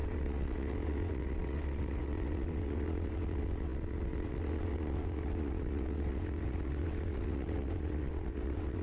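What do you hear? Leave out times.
2015 Triumph Scrambler's air-cooled parallel-twin engine running steadily at highway cruising speed, heard from the rider's seat. The engine note holds even throughout, with no shifts or revving.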